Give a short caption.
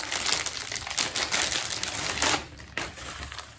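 Thin plastic rain poncho crinkling as it is pulled from its packet and unfolded.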